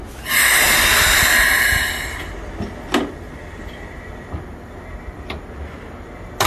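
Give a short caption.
Keikyū 1000-series commuter train's doors closing at the platform.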